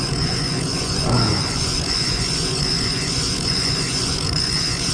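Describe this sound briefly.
Small Mercury outboard motor running steadily at trolling speed: an even, unbroken drone with a thin high tone held above it.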